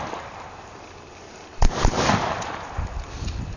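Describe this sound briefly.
AR-15 carbine fired in three double taps, two quick shots each time.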